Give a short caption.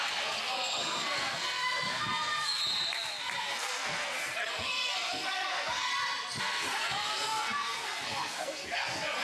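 Basketball dribbling and bouncing on a hardwood gym floor, with voices calling out throughout, echoing in a large gym.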